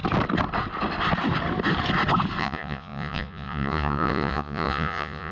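Heavy rubbing and scraping of a padded fighting coat pressed against a chest-mounted action camera in a grappling clinch, with irregular knocks and clanks of steel armour.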